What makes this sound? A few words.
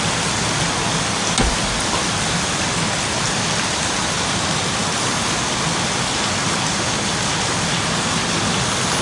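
cup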